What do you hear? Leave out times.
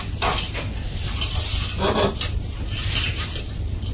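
Irregular taps, knocks and scuffles of a cat and a macaw moving and tussling on a wooden perch.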